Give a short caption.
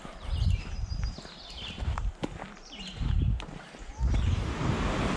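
Footsteps on a dirt forest trail: irregular soft thuds.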